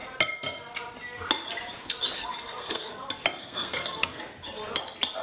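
Metal spoons and chopsticks clinking and scraping against soup bowls while eating noodle soup, in quick irregular clinks.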